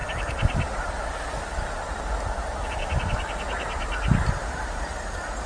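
A large flock of wild geese calling in flight, a steady mass of overlapping calls, with twice a short run of rapid higher notes standing out. Wind rumbles on the microphone.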